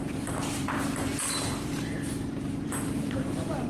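Table tennis ball clicking as it is struck by rubber paddles and bounces on the table during a rally: a string of sharp, irregular clicks over the first second and a half, the loudest about one and a half seconds in, then a couple more near three seconds.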